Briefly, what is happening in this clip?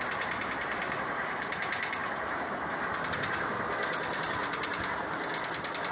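A home-built flywheel machine running: a large spoked wheel driven through a crank and connecting rod, giving a steady, loud mechanical clatter and knocking.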